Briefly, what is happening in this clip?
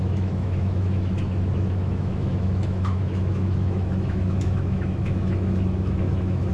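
Commercial kitchen sound: a steady low machine hum with scattered clicks and knocks of utensils.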